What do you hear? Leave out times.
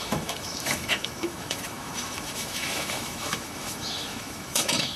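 Small metallic clicks and taps of hand tools on the rear suspension.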